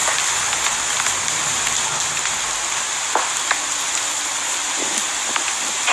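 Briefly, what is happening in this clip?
Burning timber crackling and popping over a steady hiss.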